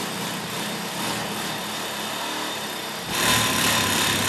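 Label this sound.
motorcycle engine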